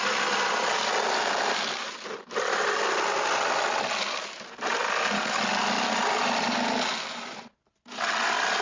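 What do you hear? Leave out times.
Corded jigsaw cutting through the wall of a plastic bucket.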